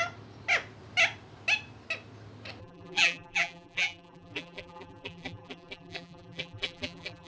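Rose-ringed parakeet (Indian ringneck) calling: a string of loud, harsh, downward-sliding squawks, about two a second. About halfway through they give way to a run of short, quieter clicking calls.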